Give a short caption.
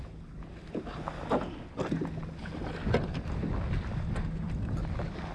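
Wind buffeting the microphone over open water, with scattered knocks and taps as a freshly caught tautog is unhooked and handled in a kayak.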